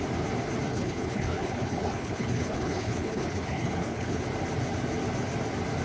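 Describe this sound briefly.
Graphite pencil shading a light tone on drawing paper: a steady scratchy hiss of strokes, over a faint low hum.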